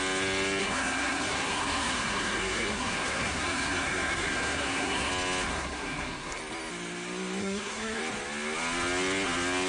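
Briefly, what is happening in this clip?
Onboard sound of an Aston Martin AMR23 Formula 1 car's turbocharged V6 hybrid engine at full throttle.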